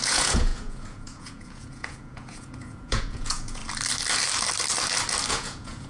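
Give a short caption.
Hockey trading-card packs being handled.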